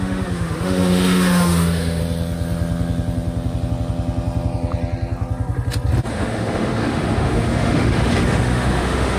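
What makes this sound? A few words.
dirt bike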